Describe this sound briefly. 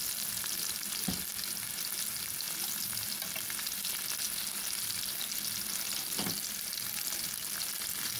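Floured chicken breast pieces frying in hot oil in a pan.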